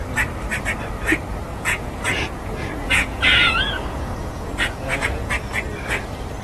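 Grey squirrel alarm barking: a run of short, sharp barks, two or three a second, with one longer wavering call a little past halfway, which is the loudest sound here, then a short pause before the barks resume.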